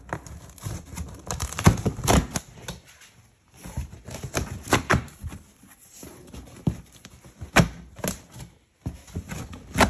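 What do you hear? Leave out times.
A cardboard shipping box being opened by hand.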